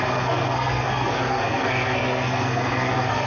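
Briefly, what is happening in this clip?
Steady rushing of a waterfall.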